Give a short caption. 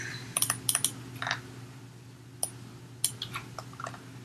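Irregular clicks and keystrokes of a computer keyboard and mouse, about a dozen in all, over a steady low electrical hum.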